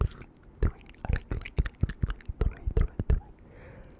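Close-miked ASMR trigger sounds: irregular sharp clicks and taps, about three or four a second, several with a low thud.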